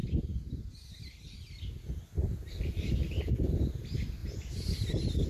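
Outdoor ambience of birds chirping faintly in the trees, over irregular low rumbling gusts of wind on the microphone.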